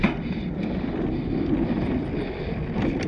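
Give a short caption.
Mountain bike descending a dirt singletrack: wind rushing over the camera microphone and knobby tyres rolling on dirt and stones, with occasional sharp clacks from the bike rattling over the ground.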